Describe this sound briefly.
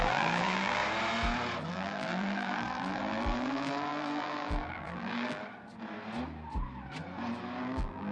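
A drift car's engine revving up and down through a run while its tires skid and squeal.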